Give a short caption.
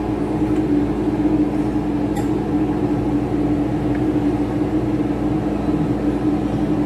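Steady mechanical hum with a low droning tone, unchanging throughout, typical of a fan or kitchen appliance running.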